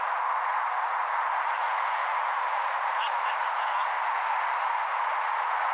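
Steady hiss of background noise, with a few faint short high chirps about three to four seconds in.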